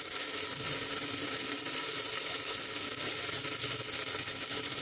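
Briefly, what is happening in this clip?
Onions, tomatoes and peas sizzling in hot mustard oil in an aluminium pressure cooker: a steady frying hiss.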